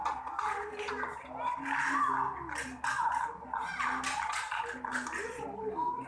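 Indistinct voices talking, mixed with scattered short clicks and clatter.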